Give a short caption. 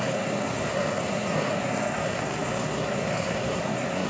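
Craftsman 522 snowblower's Tecumseh single-cylinder engine running.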